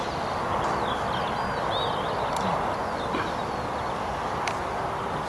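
Outdoor field ambience: a steady hiss with faint bird chirps and a few light clicks, swelling into a louder rushing hiss near the end.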